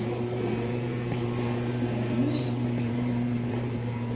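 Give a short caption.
Room tone: a steady low hum with a thin, high-pitched whine held above it, and faint scattered background sounds.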